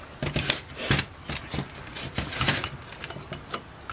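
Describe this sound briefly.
A screwdriver working the main jet out of an Aisan two-barrel carburetor body, with scattered clicks, scrapes and light metal taps of the tool and small parts.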